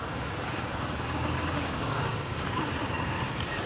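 Motor scooter engine running steadily while riding a rough dirt track, a low hum under a wash of road noise that swells a little midway.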